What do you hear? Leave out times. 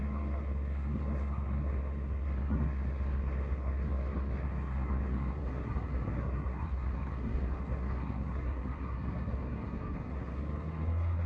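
Steady road and engine noise heard inside a car cabin at highway speed, mostly a deep low rumble.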